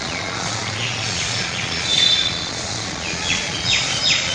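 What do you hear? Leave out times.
Birds calling in the trees: short, quick chirps that sweep downward in pitch, coming in clusters.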